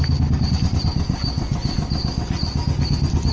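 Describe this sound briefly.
Motorcycle engine running at low speed as the bike rolls along at walking pace.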